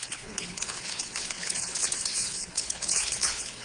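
Foil wrapper of a trading-card pack crinkling in the hands as it is worked open, with scattered crackles.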